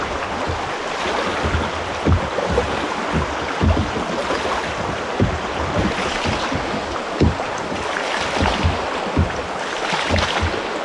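Shallow river rapids rushing steadily around a stationary kayak, with scattered low thumps.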